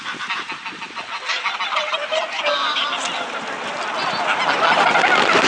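Greylag geese honking, scattered calls at first, then a louder, busier chorus in the last second or so.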